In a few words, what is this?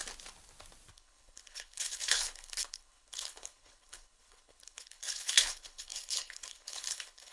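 card pack wrapper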